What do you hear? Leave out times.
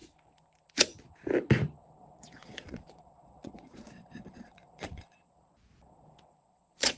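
Glossy slime being squeezed, kneaded and pressed flat by hand.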